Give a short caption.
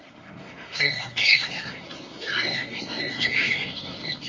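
A flock of gulls and Canada geese calling, many short, high, overlapping calls in quick succession.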